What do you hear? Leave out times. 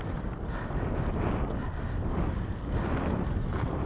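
Wind buffeting a GoPro's microphone as a mountain bike rides fast along a dry dirt singletrack, with tyre noise on the dirt and frequent small knocks and rattles from the bike over bumps.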